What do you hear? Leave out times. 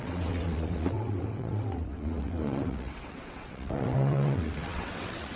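Sea-Doo personal watercraft engine revving up and down as it churns through a swimming pool, with spraying, sloshing water.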